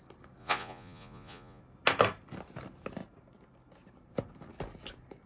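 A knife blade slitting the paper seal sticker on a small cardboard box, then the stiff card of the box scraping and rubbing under the fingers as it is handled. It comes as a few short scrapes and taps, the loudest about two and a half seconds in.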